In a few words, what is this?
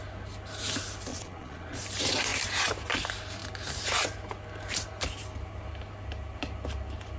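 paper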